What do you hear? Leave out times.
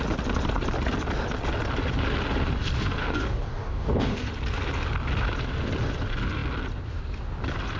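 Wind buffeting the microphone of a mountain bike rider's camera at speed, over the steady rumble and rattle of tyres rolling down a rocky dirt trail, with scattered knocks and clicks from stones and the bike.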